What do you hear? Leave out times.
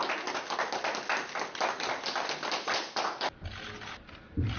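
A small group applauding in a room, with dense, continuous clapping.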